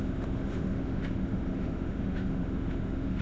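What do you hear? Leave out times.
Car door handling as the driver gets out.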